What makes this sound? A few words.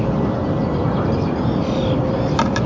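animal calls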